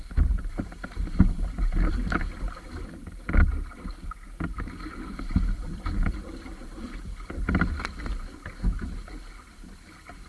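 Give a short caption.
Water rushing and splashing along the wooden hull of a wa'apa outrigger canoe under sail in choppy sea.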